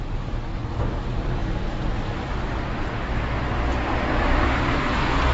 Ascolto il tuo cuore, città. I listen to yout heart, city. Several chapters **SCROLL DOWN FOR ALL RECORDINGS** - Autumn shopping afternoon in the time of COVID19: Soundwalk
"Autumn shopping afternoon in the time of COVID19": Soundwalk
Chapter CXLV of Ascolto il tuo cuore, città. I listen to your heart, city
Monday December 7th 2020. Short walk and shopping in the supermarket at Piazza Madama Cristina, district of San Salvario, Turin more then four weeks of new restrictive disposition due to the epidemic of COVID-19.
Start at 4:37 p.m., end at h. 5:17 p.m. duration of recording 40’01”''
The entire path is associated with a synchronized GPS track recorded in the (kml, gpx, kmz) files downloadable here: